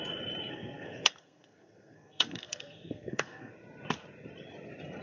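Chunks of dry ice handled on a tiled floor: a steady rushing noise for about a second and a half ends in a sharp click, followed by a few separate sharp knocks and clicks as pieces touch the tiles and each other.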